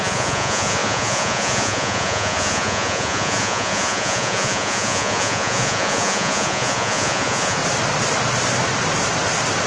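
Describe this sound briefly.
Steady, even rushing of flowing river water, unbroken throughout.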